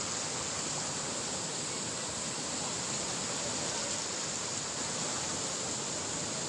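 A river in full flood rushing through rapids: a steady, loud rush of churning muddy water.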